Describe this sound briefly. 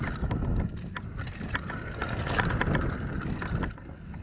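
Mountain bike riding fast down a dry dirt trail: tyres crunching over loose dirt and stones, with the bike rattling and knocking over bumps throughout. Wind rushes over the bike-mounted camera's microphone.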